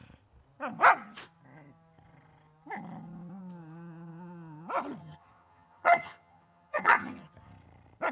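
Adult dog growling over a food bowl in long, steady growls, broken by several sharp snarling snaps and barks: food guarding aimed at a young German Shepherd puppy.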